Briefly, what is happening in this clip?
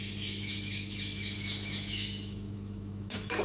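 Kitchenware clinking and knocking: a frying pan and metal spatula striking a ceramic plate as pancakes are moved onto it.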